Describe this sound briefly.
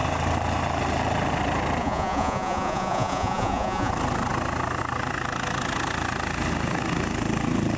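Airbus H135 air ambulance helicopter flying in low and settling to land, its rotor beat and turbines running loud and steady.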